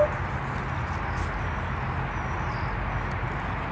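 Steady outdoor background with a low hum and faint bird chirps, broken just after the start by one short dog yip.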